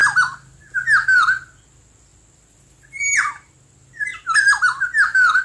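Black-naped oriole (kepodang) calls: a series of short, fluty whistled phrases with sliding, falling notes, repeated with brief pauses between them.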